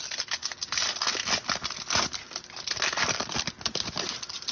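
Foil trading-card pack being torn open and crinkled by hand as the cards are pulled out: a dense run of irregular crackles that stops shortly before the end.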